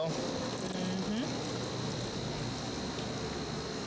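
Low background noise with a steady high-pitched whine, and a brief faint voice about a second in.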